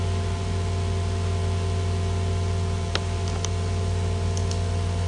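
Steady low electrical hum with two short clicks a little past three seconds in, a computer mouse clicking into a password field.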